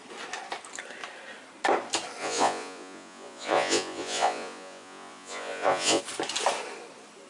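Small wire whisk stirring thick pancake-mix batter in a plastic measuring cup, its wires clicking and scraping against the cup in about four short bursts with pauses between.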